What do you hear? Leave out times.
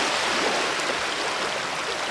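A steady rushing noise like running water, slowly fading.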